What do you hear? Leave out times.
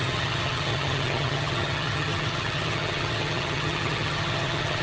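Hustler zero-turn mower's 27 hp Kawasaki engine idling steadily while it warms up.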